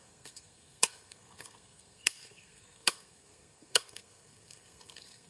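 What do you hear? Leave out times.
Large knife chopping raw duck meat on a wooden log-stump chopping block.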